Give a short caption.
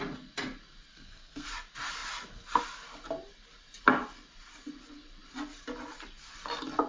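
A long thin wooden rolling pin rolling and rubbing over thin flatbread dough on a round wooden board, with frequent irregular wooden knocks and clacks.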